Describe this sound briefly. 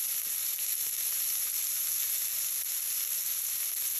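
Chopped red onion and garlic sizzling in hot oil in a steel pan, a steady hiss.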